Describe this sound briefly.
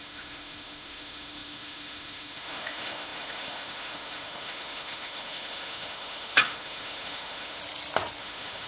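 Chicken and zucchini sizzling in a sauce in a frying pan, with a spoon clicking against the pan now and then as it is stirred, over a steady low hum.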